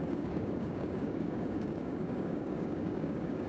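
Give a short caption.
Airbus A320 cabin noise heard from a window seat as the jet rolls along the ground: a loud, steady rumble of engines and rolling wheels that holds level throughout.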